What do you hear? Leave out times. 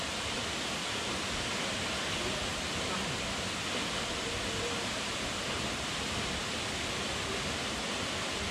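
A tall waterfall falling into a plunge pool: a steady, even rush of water, with faint voices now and then underneath.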